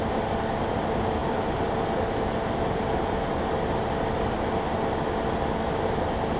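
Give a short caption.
A steady mechanical hum with a rushing, fan-like noise and several constant tones, unchanging throughout.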